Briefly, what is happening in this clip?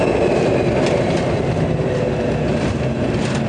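Airliner cabin noise as the plane rolls on the ground after landing: a steady low jet-engine rumble.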